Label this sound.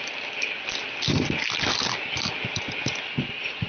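rustling noise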